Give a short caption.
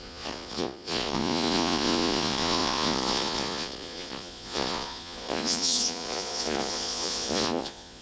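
Hydraulic concrete block-making machine running: a steady hum from its motors and hydraulic pump under repeated clanks and knocks of steel parts.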